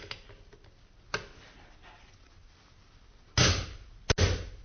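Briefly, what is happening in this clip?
Hammer striking a metal spacer against an aluminium AK handguard, driving the handguard onto the rifle.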